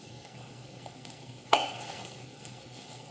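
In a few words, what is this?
frying pan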